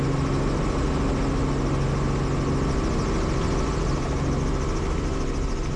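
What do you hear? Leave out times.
Helicopter engine and rotor running steadily, a constant loud drone with a held low hum.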